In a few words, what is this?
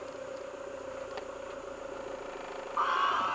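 animal calls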